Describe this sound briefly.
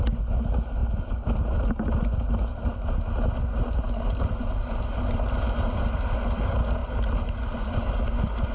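Dog sled gliding over packed snow behind a running team: a steady rushing hiss of the runners on the snow mixed with wind on the microphone.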